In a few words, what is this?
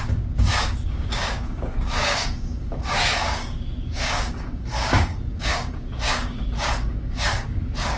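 pet brush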